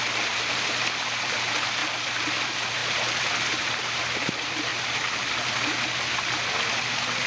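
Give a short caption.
Small rock waterfall pouring into a koi pond: a steady, even rush of falling water, with a low steady hum underneath.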